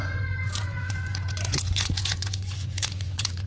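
Plastic foil wrapper of a Donruss basketball trading-card pack crinkling in quick, irregular crackles as it is handled and torn open, over a steady low hum.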